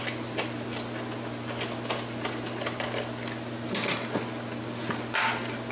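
Light, irregular clicks and taps of small plastic and metal parts being handled on a drone's body, with a sharper clack about five seconds in. A faint steady low hum runs underneath.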